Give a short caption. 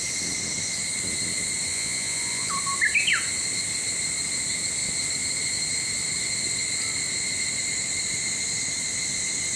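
Insects calling steadily at a high pitch.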